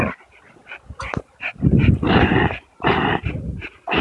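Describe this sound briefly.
Pit bull-type dogs growling in short repeated bursts while pulling on a rope tug toy: play growling during a tug-of-war.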